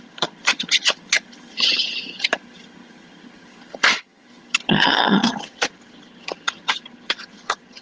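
A deck of oracle cards being shuffled by hand: scattered sharp snaps of the cards, with two brief riffling swishes about two and five seconds in.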